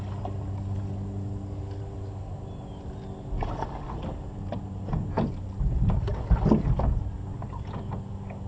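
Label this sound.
boat hull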